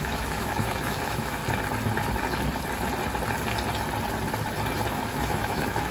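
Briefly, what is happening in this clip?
Stainless-steel saucepan of pork and vegetable curry boiling on the stove, a steady bubbling simmer.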